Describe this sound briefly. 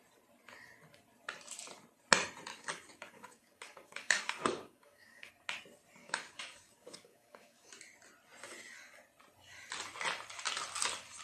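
Hard plastic parts of a toy kitchen set clicking and knocking as they are handled and fitted into the plastic case, in scattered sharp clacks with quieter gaps between.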